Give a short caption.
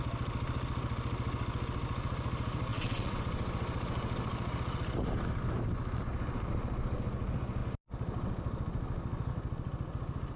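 Motorcycle engine running steadily under way, with road and wind noise.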